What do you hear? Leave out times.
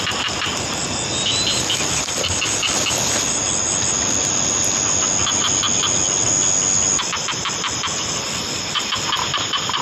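Repeated calls of a night animal, which the camper takes for a bird.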